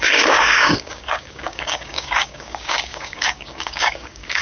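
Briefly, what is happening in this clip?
Close-miked eating by hand: rice and mutton curry being mixed with the fingers and chewed.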